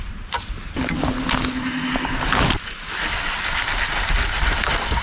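Fishing reel and tackle: a steady hum for under two seconds that ends in a sharp click, then a soft high whirr with a few scattered clicks.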